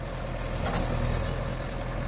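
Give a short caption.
JCB 3DX Eco Expert backhoe loader's four-cylinder diesel engine running as its front loader bucket pushes soil.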